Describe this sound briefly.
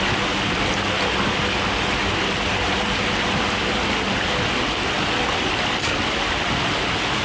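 A river rushing steadily over shallow rapids, an even wash of water noise.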